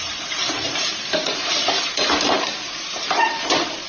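A wooden spatula stirs pieces of snakehead fish in an aluminium pot, scraping and knocking against the pot about once or twice a second. Under the strokes the fish sizzles as it fries in oil and spice paste.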